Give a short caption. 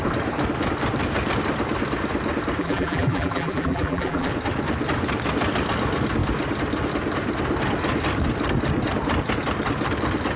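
Small fishing boat's inboard engine running steadily with a fast, even chugging, with a few sharp knocks.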